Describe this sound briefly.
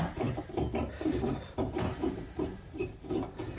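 Robertson square-drive screwdriver backing screws out of a steel electrical panel's cover: a run of rapid scraping ticks as the bit turns, a loose-fitting bit in the screw heads.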